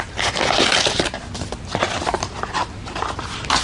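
Paper envelope rustling and crinkling as it is opened and a greeting card is pulled out: a quick flurry of rustles in the first second, then softer scattered ones and a short rustle near the end.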